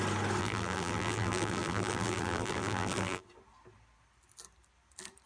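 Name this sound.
drill press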